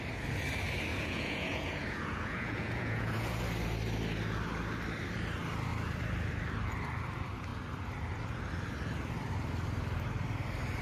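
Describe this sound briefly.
Road traffic passing.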